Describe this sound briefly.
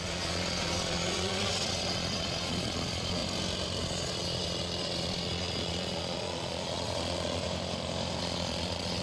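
STIHL backpack mist blower's two-stroke engine running steadily while spraying.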